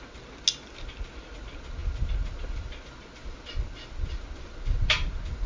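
Close-miked eating and drinking sounds: low chewing and swallowing noises, then gulps of soda drunk from a can, with a few sharp clicks, the loudest about four and a half seconds in.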